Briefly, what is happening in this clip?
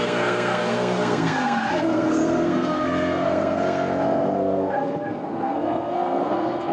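Two drift cars sliding in tandem, engines held at high revs and rising and falling in pitch as the throttle is worked, with tyres screeching as they slide sideways.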